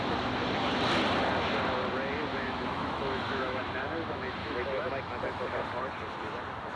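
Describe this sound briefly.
Jet engines of an ITA Airways Airbus A350 spooling up for takeoff.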